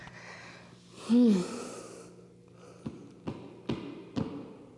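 A woman's exhausted groaning exhale, falling in pitch, then heavy breathing as she rests after a hard plank set. Four short light knocks follow a little apart near the end.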